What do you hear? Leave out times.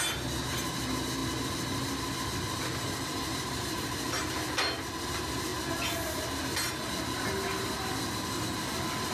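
Automated machining line running with a steady mechanical hum and a constant whine.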